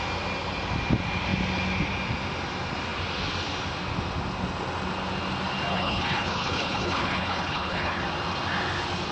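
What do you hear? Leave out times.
Embraer Legacy business jet taxiing, its twin rear-mounted Rolls-Royce AE 3007 turbofans running at low taxi power: a steady high whine over a constant rumble.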